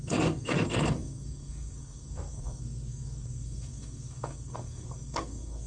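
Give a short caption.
Metal hand tools clinking and knocking in short irregular clusters.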